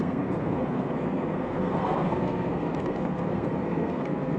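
Running noise inside a JR West 221 series electric multiple unit, recorded in motor car KuMoHa 221-70: a steady rumble of wheels on rail and the car's running gear while the train is under way. There is a brief swell in the noise about two seconds in.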